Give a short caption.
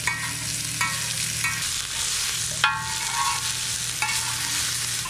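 Minced chicken sizzling in mustard oil on a wide tawa, with a metal spatula scraping and tapping the pan as the meat is stirred and turned.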